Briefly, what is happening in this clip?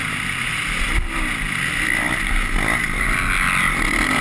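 250-class motocross bike engine at race pace, revving up and down repeatedly as the rider works the throttle and shifts gears, heard close up from the rider's own bike.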